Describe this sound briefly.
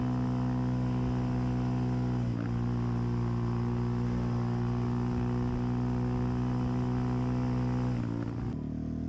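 Dirt bike engine pulling hard at high revs under the rider, its note climbing slowly in each gear and dipping sharply a few times as gears change.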